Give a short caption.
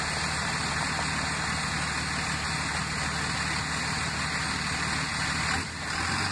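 2001 Dodge Ram 2500's turbocharged 5.9 L Cummins straight-six diesel revving hard several times, pitch climbing and dropping back between pulls, as the truck strains against a dumpster dragged by a strap.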